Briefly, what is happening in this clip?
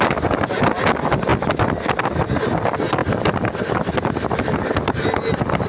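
Express train running at speed, heard from an open coach door: wind buffeting the microphone over a steady rush of wheel and track noise, with many short knocks throughout.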